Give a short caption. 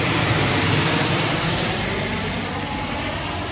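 ATR 72-500 turboprop airliner flying low overhead on landing approach, its propeller engines droning with a tone that drops in pitch as it passes.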